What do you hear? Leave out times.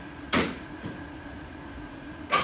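Sharp clinks and clatters of hard objects knocking together, about a dozen at irregular intervals, each with a short ring, over a steady low hum.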